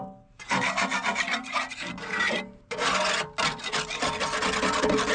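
Metal scraper blade scraping grime and flaking rust off the rusty steel oil pan of a Cummins ISX15, in quick back-and-forth strokes. There are two long runs of scraping with a short break about two and a half seconds in.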